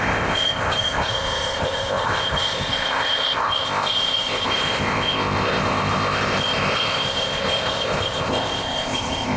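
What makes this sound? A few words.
truck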